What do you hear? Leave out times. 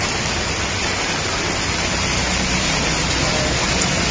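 Heavy rain falling steadily on the road and vegetation, a dense even hiss. A passing bus's engine rumbles faintly underneath it, on the wet road.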